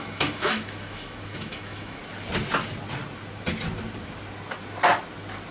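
Hard plastic clicks and knocks from a Miele cylinder vacuum's hose, wand and floor head as the parts are unclipped and handled. A handful of scattered clacks, the loudest about five seconds in.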